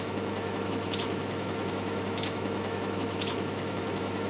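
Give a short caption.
UNIVAC 9300 computer installation running a FORTRAN compile.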